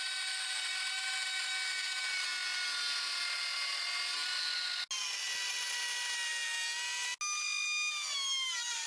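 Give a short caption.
Table-mounted wood router running with a high whine as a straight bit cuts a groove in a wooden board. The pitch sags when the bit bites into the wood and climbs back as the load eases. The whine breaks off abruptly a few times.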